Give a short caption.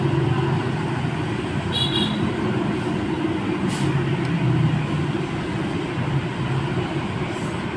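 Steady traffic rumble.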